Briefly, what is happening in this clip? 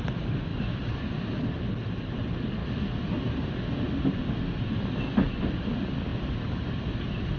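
TTC Line 2 subway train running on the rails, heard from inside the car: a steady low rumble, with a couple of brief sharp clacks.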